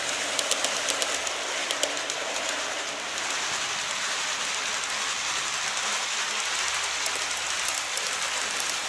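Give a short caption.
N-gauge model trains of the JR 205 series and 189 series running past on sectional track: a steady fine rattle and clicking of the small wheels over the rails and joints.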